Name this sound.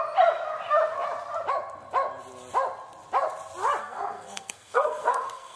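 dog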